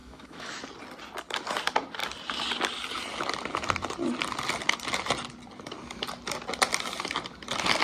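Plastic chip bag crinkling and rustling as a hand rummages inside it pulling out chips, with irregular crackly clicks.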